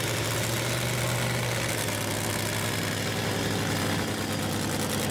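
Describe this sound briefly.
Modified pulling tractor's engine running loud at high, steady revs.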